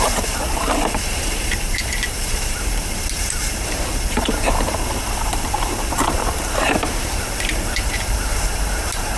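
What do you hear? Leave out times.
Scattered light clicks from a Nagant M1895 revolver being handled and worked, with no shots fired, over a steady low background noise.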